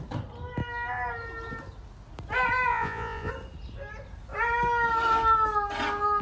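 Three long, drawn-out, meow-like animal cries, each holding one pitch and sagging slightly toward its end; the last is the longest and loudest.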